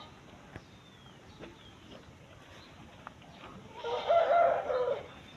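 A farm animal's call, one wavering pitched cry lasting about a second, about four seconds in, over a quiet background with a few faint small clicks.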